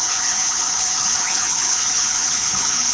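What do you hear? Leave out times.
PCB router machinery running on a production line: a steady high hiss with a constant whine, unchanging in level.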